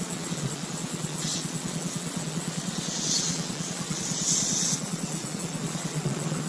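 Fly line hissing through the rod guides and the air during casting and stripping: a few short swishes over a steady low rumble.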